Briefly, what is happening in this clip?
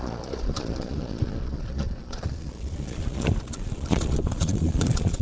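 Wind buffeting the microphone over the rumble of a mountain bike riding down a rough dirt trail, with frequent clicks and knocks from the bike.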